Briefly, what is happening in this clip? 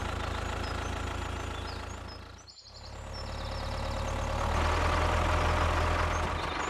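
Tractor engine running steadily with a low knocking drone.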